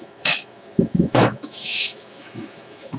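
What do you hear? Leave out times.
A hand pump inflating a latex modelling balloon and the balloon being handled.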